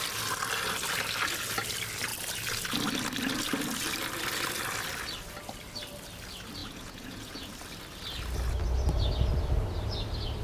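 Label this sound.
water, knife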